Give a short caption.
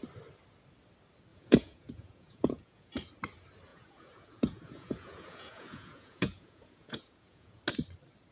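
Small hatchet chopping wood on a stone-topped fire pit.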